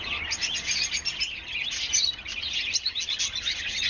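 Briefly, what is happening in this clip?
Rosy-faced lovebirds chattering in a rapid stream of high, squeaky chirps.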